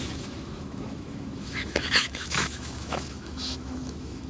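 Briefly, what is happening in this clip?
Dogs whimpering and yipping in short bursts.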